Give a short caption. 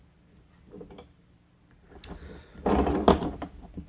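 Canvas-webbing M1936 suspenders with metal hooks and buckles being handled and set down on a table: short bursts of rustling and knocking.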